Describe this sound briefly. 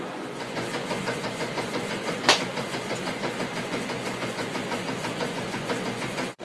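Motorised 35mm film rewind bench running, large spools winding film from one to the other with a steady mechanical whir.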